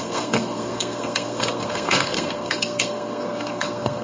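Someone chewing crisp crackers close to the microphone: irregular sharp crunches and mouth clicks, a dozen or so, scattered at uneven intervals.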